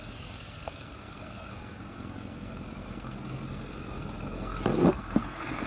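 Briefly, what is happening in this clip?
Ford 6.4 L Power Stroke V8 diesel idling steadily, running smoothly.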